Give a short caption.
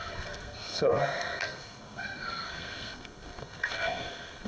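A few short, sharp wooden clicks and knocks as a bow drill set (spindle, bow and bearing block) is handled and adjusted, with no steady back-and-forth drilling.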